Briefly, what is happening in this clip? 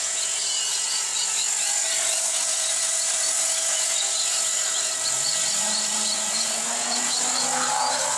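Align T-Rex 450 electric RC helicopter in flight, its motor and rotor giving a steady high whine.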